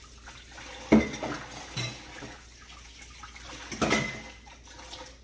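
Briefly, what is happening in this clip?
Kitchen tap running into a sink, with a few knocks and clinks of kitchenware, two of them louder.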